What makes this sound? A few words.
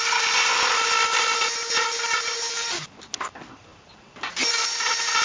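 rotary tool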